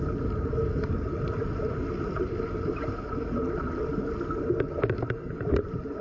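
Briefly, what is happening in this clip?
Swimming-pool water heard underwater as players swim and dive: a steady muffled rumble and hiss of moving water and bubbles.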